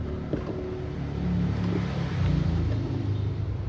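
A low motor-vehicle engine hum, swelling through the middle and easing off, with a light click about half a second in.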